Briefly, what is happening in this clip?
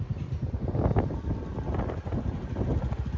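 Motorcycle engine running under way with wind buffeting the microphone.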